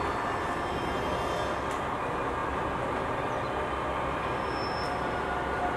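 Steady running of a diesel railcar's engine, an even rumble with no change in pace.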